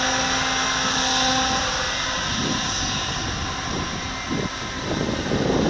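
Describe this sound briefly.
Radio-controlled model helicopter.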